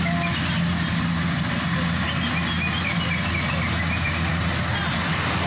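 Rice combine harvester running steadily in the paddy field, a constant low engine hum. Short high chirps from birds are scattered over it.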